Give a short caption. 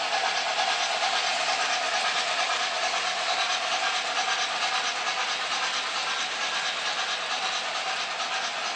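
O gauge model freight train, hauled by an MTH RailKing 0-6-0 steam locomotive, rolling past on three-rail track.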